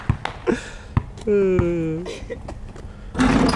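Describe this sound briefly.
A basketball bouncing on concrete: a string of short, irregular thuds as it is dribbled.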